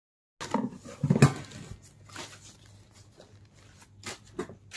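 Cardboard box of a casserole being handled and opened: a burst of rustling and knocks peaking about a second in, then scattered quieter scrapes and clicks.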